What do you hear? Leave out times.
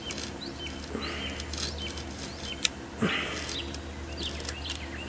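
Small birds chirping over and over in the background, with a few sharp clicks from piston rings being pried off a chainsaw piston.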